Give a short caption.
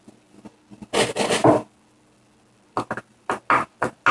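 Thin sheet metal being slid and handled over the belt of a homemade belt sander: brief scrapes and rubs of metal on the sanding belt and wood.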